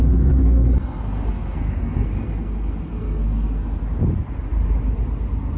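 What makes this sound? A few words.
bus engine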